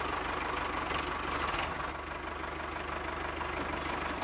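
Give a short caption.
Tractor engine running steadily with a low knocking pulse.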